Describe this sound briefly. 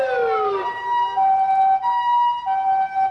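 Japanese ambulance siren: a wail sweeps up and down.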